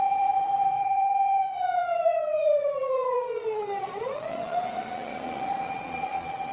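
Japanese fire engine siren wailing: one long tone held high, gliding down over about two and a half seconds, then swooping back up about halfway through and holding high again.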